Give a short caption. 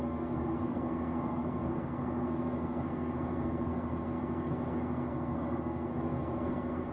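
Boeing 737-800 cabin noise in the climb: the CFM56-7B turbofans running steadily at climb power under the rush of airflow, a constant hum with a few steady tones.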